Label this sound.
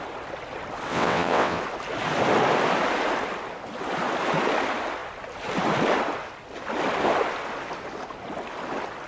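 waves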